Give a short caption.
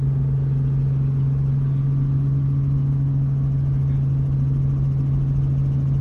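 Robinson R44 helicopter heard from inside the cabin, its six-cylinder Lycoming piston engine and rotors running steadily with a strong low hum.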